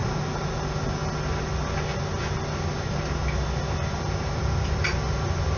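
Steady low electrical hum under a few faint clicks from brake levers and drop handlebars being handled and adjusted, the sharpest click about five seconds in.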